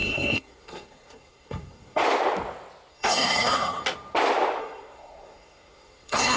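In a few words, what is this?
pistol gunshots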